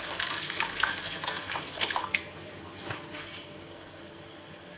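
Hot water poured from an enamel kettle into a stainless steel bowl of bulgur, splashing, to soak the grain. The pouring stops about two and a half seconds in, followed by a few light clinks as the metal bowl is handled on the counter.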